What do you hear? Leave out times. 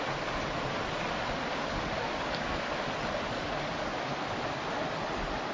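Shallow rocky stream running over stones and small riffles: a steady, even wash of water.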